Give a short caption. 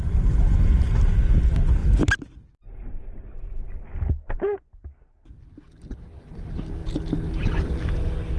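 A boat's engine runs with a steady low rumble and wind buffets the microphone.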